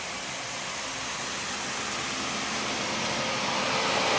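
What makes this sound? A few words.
car engine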